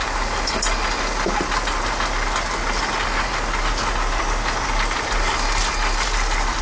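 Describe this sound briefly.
Metal rotisserie skewer clinking and scraping against a stainless steel bowl as pieces of cooked chicken are slid off it.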